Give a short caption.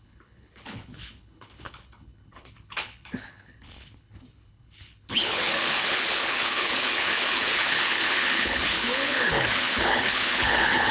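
A few small handling clicks.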